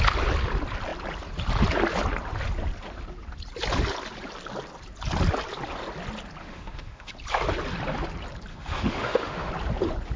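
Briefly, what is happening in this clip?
Canoe paddle strokes.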